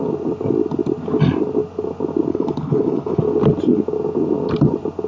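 Several sharp clicks from a computer mouse and keyboard, the loudest about three and a half and four and a half seconds in, over a steady low background rumble.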